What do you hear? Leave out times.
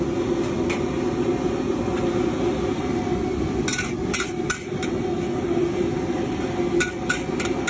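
Metal wok spatula and ladle clanking and scraping against a large wok while noodles and prawns are stirred in bubbling broth. The knocks come in quick runs over a steady background rumble.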